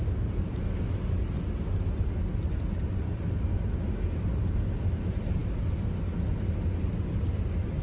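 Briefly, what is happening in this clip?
A car driving along the road: a steady low rumble of tyres and engine.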